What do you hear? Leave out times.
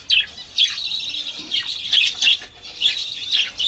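A flock of budgerigars chirping and chattering without pause, many quick high calls tumbling over one another, with a brief flutter of wings now and then.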